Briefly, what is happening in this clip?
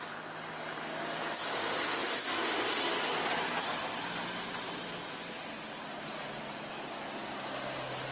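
Diesel engines of heavy cargo trucks running as they drive slowly round a bend, a steady drone with a hiss that swells and fades as trucks pass.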